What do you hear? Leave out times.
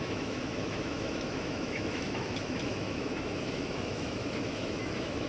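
Steady, even rumble of a large car ferry's machinery heard on its open foredeck.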